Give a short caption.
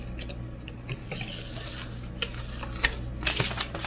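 Adhesive backing liner being peeled off a silicone bed heater pad, with crinkling and crackling of the paper liner.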